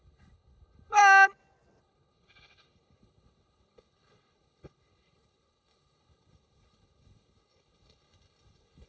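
A Zwartbles sheep bleats once, loudly, about half a second in. After it come faint low thuds from the flock's hooves as the sheep run over the grass.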